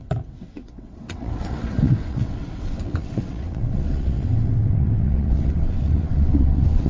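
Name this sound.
vehicle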